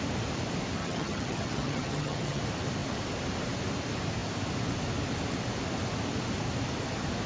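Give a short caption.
Waterfall pouring: a steady, unbroken rush of falling water.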